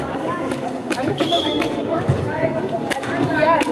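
Handball game ambience in a sports hall: scattered voices calling and chatting, sharp knocks of a ball bouncing and feet on the hall floor, and a short high steady whistle tone, likely the referee's whistle, about one and a half seconds in.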